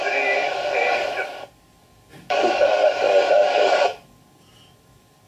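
Air traffic control radio: two short voice transmissions with a click before the second, the second ending about four seconds in.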